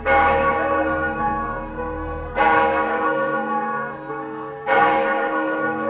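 A large bell tolling: three strikes about two and a quarter seconds apart, each ringing on and fading into the next.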